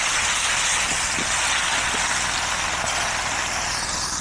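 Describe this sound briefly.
Steak sizzling over a wood campfire.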